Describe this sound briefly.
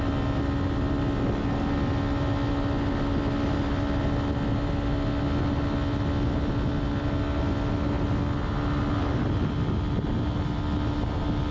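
Yamaha Y15ZR's 150 cc single-cylinder four-stroke engine, on its standard exhaust, running at a steady cruising speed.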